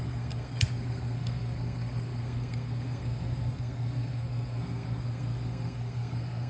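Steady low mechanical hum, like a fan running, with one sharp light click about half a second in and a few faint ticks as a screwdriver is worked against a steel throttle-linkage rod end.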